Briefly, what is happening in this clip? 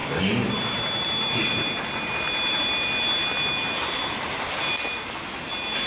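Ghost box (spirit box) scanning through radio frequencies.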